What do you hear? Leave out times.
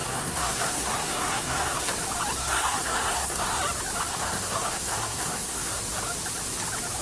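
Guinea pigs feeding at close range.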